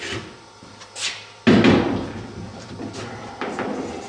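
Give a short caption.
Plywood skin and wooden batten strips being handled and set in place on a wing frame.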